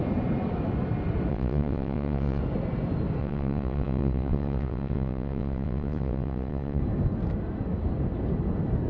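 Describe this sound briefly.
Engines of a McDonnell Douglas MD-10-30F trijet, three General Electric CF6-50 turbofans, running at low taxi power while the aircraft lines up on the runway. A steady rush of engine noise carries a faint high whine.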